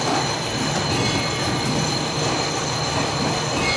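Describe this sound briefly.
Sighișoara clock tower's iron striking mechanism running: a steady whirring and rattling of the gear train.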